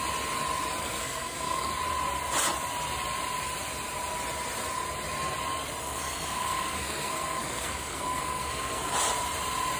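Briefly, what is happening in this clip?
Carpet extraction cleaning wand under suction, drawing air and hot water through the carpet with a steady rushing hiss.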